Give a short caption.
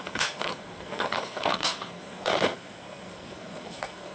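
Plastic multi-disc DVD case being closed and handled: a string of sharp plastic clicks and clacks.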